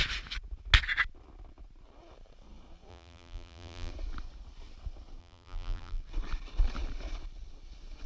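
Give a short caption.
A snowboard sliding and carving through powder snow.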